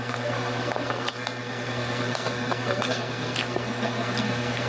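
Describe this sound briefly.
Eating sounds close to a clip-on microphone: chewing and sharp clicks of a spoon and fork on a plate, several times, over a steady mechanical hum.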